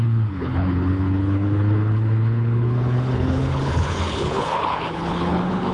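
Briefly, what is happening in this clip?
Car engines revving hard as cars accelerate away one after another. The engine note climbs and drops back repeatedly through gear changes.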